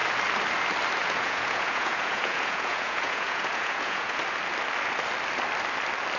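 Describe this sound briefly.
Audience applauding.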